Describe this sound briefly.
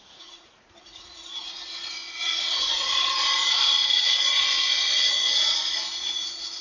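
A turning tool cutting a spinning cocobolo duck-call blank on a wood lathe, a dry scraping hiss in three spells.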